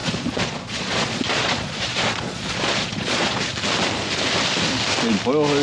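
Footsteps wading through a thick layer of fallen autumn leaves, a continuous rustling and crunching with each step. Near the end there is a brief voice sound.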